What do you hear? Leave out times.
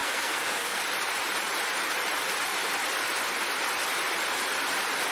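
Heavy rain falling steadily: a dense, even hiss with no single drops or gusts standing out.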